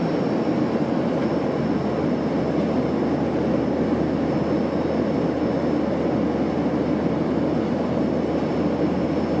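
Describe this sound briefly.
Steady engine and airflow noise inside a jet airliner's cabin on descent: an even rumble with a faint, steady high whine above it.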